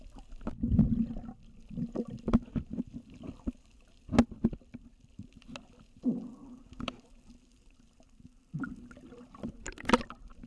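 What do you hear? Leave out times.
Water sloshing and gurgling as heard underwater, with irregular low surges and scattered sharp clicks.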